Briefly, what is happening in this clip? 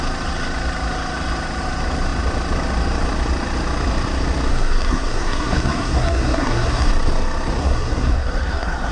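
Go-kart engine running at racing speed, heard onboard, its pitch dipping and rising again as the kart slows for corners and accelerates out, over a heavy low rumble.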